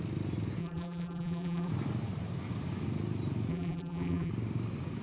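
Many motorcycle engines idling together in a tightly packed crowd of waiting riders, a steady low rumble.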